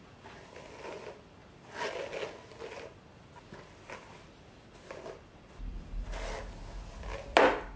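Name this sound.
hairbrush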